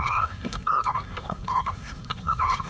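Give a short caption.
Young Rottweiler puppies squeaking and whimpering while nursing: short, high, wavering cries in small clusters.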